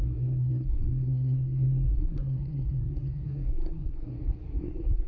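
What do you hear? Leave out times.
Airbus A321 cabin noise while taxiing: a steady low engine hum over the rumble of the gear rolling on the taxiway, with a few bumps.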